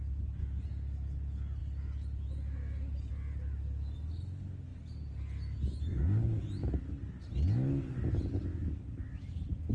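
BMW Z4 roadster's engine idling steadily, then revved in two short blips, pitch rising and falling, about six and seven and a half seconds in.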